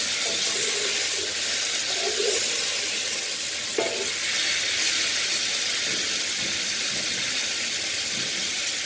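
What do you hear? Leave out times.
Raw banana pieces frying in mustard oil with spice paste in a kadai, sizzling steadily, while a spatula scrapes and knocks against the pan at irregular moments as they are stirred.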